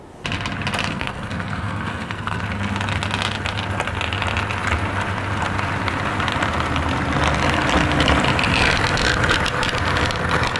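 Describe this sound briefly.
Model train running on the layout, heard from on board.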